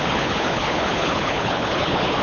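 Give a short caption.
Mountain creek rushing through whitewater rapids over boulders: a steady, even rush of water.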